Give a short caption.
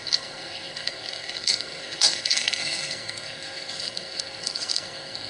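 Crisp Saladix Cross wheat crackers being snapped apart between the fingers.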